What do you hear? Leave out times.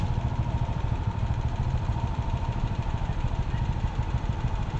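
A vehicle driving: a steady low rumble of engine and road noise.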